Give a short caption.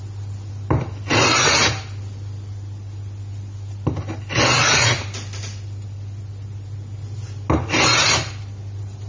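A Nagura stone rasping against a lapping plate as its edges are chamfered.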